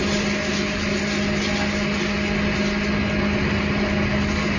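Steady low hum with a faint even hiss: room tone, with no distinct sound event.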